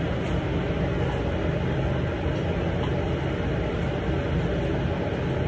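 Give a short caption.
Steady whirring hum of a running fan or household appliance.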